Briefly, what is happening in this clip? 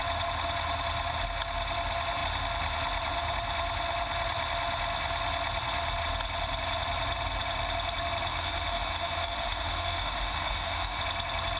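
Dragster's 565-cubic-inch V8 running steadily at low speed as the car rolls along after its pass.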